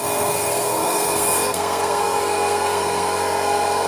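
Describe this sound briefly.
Pneumatic impact wrench running steadily on the nut at the left side of a Honda Revo FI engine, with a whine and air hiss.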